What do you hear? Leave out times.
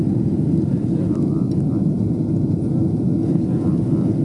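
Steady low cabin roar of a Boeing 777-300ER climbing after takeoff: its GE90-115B turbofan engines and the rush of air over the fuselage, heard from inside the passenger cabin.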